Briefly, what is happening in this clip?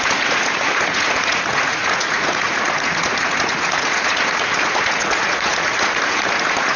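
Audience applauding.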